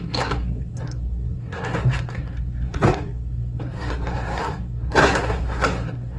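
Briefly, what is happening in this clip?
Handling of toy cars and their blister-card packaging on a wooden table: scattered light clicks, taps and plastic-and-card rustles.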